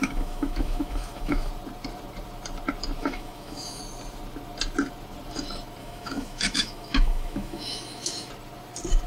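Small screwdriver working screws out of a vacuum cleaner's handle housing: faint, scattered clicks and short scrapes, a few of them louder about four and a half to six and a half seconds in.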